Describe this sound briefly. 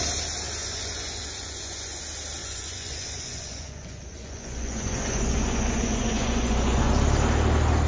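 Scania R tractor unit's diesel engine starting.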